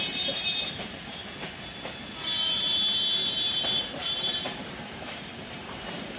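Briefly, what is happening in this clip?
Humsafar Express passenger coaches rolling past, wheels clacking over rail joints with a steady rumble.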